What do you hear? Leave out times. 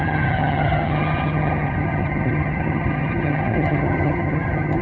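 Car driving at city speed, heard from inside the cabin: steady road and engine noise.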